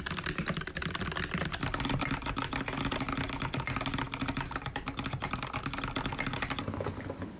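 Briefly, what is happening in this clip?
Steady typing on a series of keyboards.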